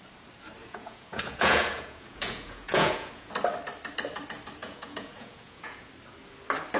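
Metallic clicks and clacks from an old door lock's mechanism being worked. Two loud clacks come about one and a half and three seconds in, followed by a run of lighter ticks, then two more clacks near the end.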